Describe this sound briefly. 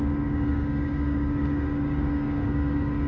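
Airbus A320 cabin noise during the climb: a steady rush of engine and airflow noise with a strong low drone and several fainter steady tones, unchanging throughout.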